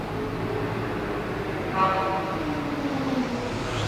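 Audi R8's 5.2-litre FSI V10 with a PP-Performance exhaust running at idle, with a short throttle blip about two seconds in and the revs falling back slowly afterwards.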